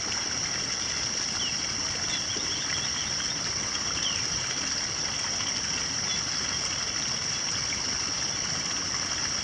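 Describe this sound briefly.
Morning countryside ambience: a steady high-pitched insect drone.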